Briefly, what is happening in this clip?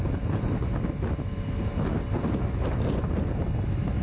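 A motorboat's engine running steadily at cruising speed across open water, with wind buffeting the microphone.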